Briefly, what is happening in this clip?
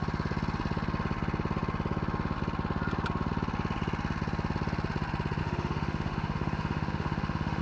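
Motor Sich walk-behind tractor engine running steadily while it pulls a reversible plow through the soil.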